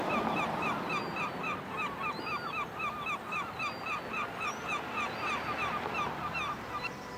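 A flock of birds calling in a rapid run of short, repeated calls, about three or four a second, over a faint hiss, with a few thinner, higher calls among them. The calls stop about three-quarters of the way through.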